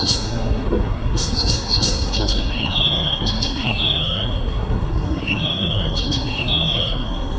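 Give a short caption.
Small songbirds chirping.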